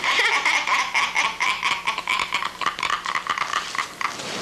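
A person's high-pitched cackling laugh, a fast string of 'ha' pulses at about five or six a second, breaking off about four seconds in.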